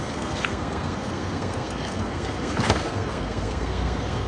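Live tilapia flopping and a nylon cast net being handled on wet ground, with faint clicks and one louder slap about three seconds in, over a steady low background rumble.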